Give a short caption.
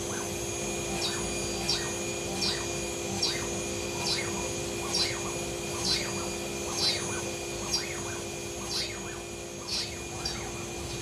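Holzprofi 6090 CNC router starting its spindle.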